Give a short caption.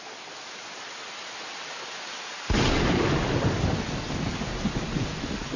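Thunderstorm: steady rain builds up.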